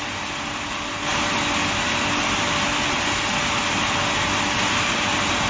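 Induction tube-heating machine running: a steady machinery hum and hiss with a faint steady tone underneath. The hiss gets louder about a second in, then holds.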